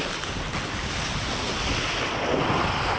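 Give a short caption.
Wind buffeting the microphone of a kitesurfer's body-mounted camera, a steady low rumble, with the hiss and splash of the kiteboard planing over choppy water and throwing spray.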